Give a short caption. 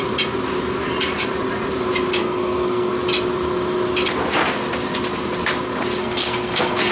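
Irregular light clicks and clinks of hands fitting a shower head and hooking a shower curtain onto metal hooks along a curtain rod, over a steady hum.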